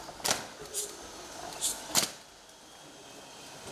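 Four sharp knocks in the first two and a half seconds, the last the loudest, from a police guard of honour's ceremonial drill. A faint crowd hubbub lies between them.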